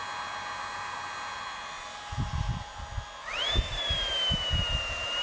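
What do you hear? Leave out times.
Vacuum cleaner's small brushed motor and fan run on a variac with a high whine.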